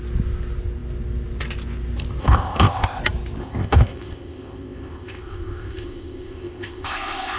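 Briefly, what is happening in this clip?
Huina 1569 radio-controlled toy bulldozer's electric drive motors and gearboxes whining in repeated stop-start bursts as it pushes soil and leaves.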